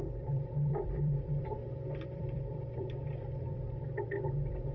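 Fishing boat's engine running with a steady low hum, with a few short faint clicks and knocks about a second apart.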